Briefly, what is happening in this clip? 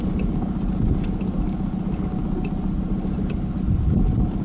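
A boat motor running steadily at trolling speed, a constant low drone. Wind buffets the microphone in short thumps now and then.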